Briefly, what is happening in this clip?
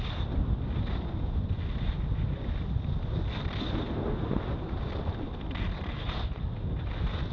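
Wind buffeting an action camera's microphone on a fast ski descent.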